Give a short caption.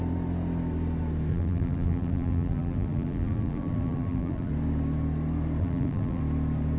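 ATV engine running under load as the quad drives along a dirt track. Its pitch rises and falls with the throttle several times, with a faint high whine at times.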